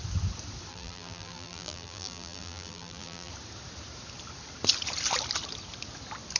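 Shallow stream water trickling and lapping around a wader's legs and hands, with a sudden splash about five seconds in as a hand is disturbed in the water.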